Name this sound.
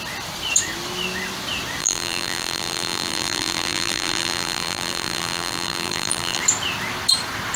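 birds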